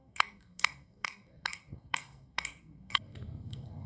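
Rose-ringed parakeet pecking halwa off a plate: a string of sharp beak clicks, about two a second. A low rustling rumble comes in near the end.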